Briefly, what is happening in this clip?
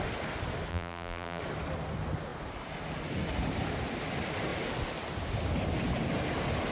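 Small sea waves breaking and washing up on a sandy beach, a steady rush that swells and eases, with wind buffeting the microphone.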